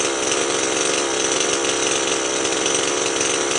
Sound effects > Other mechanisms, engines, machines
Gasoline grass trimmer; take two
Take two of the same grass trimmer i did a bit under a year ago. Idles for about 30 seconds, then running through RPMs. #0:00 idling #0:35 raising throttle #0:40 raising throttle again #0:46 about half-throttle #0:52 raising throttle again #0:56 almost full-throttle #0:59 holding full-throttle #1:03 dropping throttle #1:07 two small revs (aka full-throttle from idle) #1:13 cutting ignition off (shut off)